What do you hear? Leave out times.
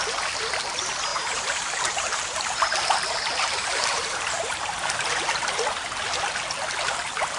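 Small stone fountain: a thin stream of water pouring onto a rock in a shallow stone basin, making a steady trickling splash.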